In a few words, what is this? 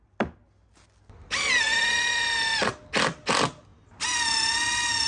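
power tool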